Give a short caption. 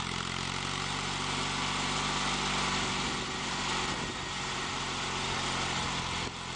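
Small lawn tractor engine running steadily while it works a homemade hydraulic backhoe attachment digging soil, its pitch sagging briefly now and then.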